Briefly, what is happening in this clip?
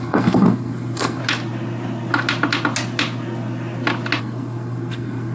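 A string of small sharp clicks and taps from handling gear and pressing buttons, over a steady low electrical hum.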